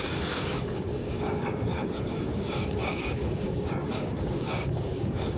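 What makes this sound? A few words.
footsteps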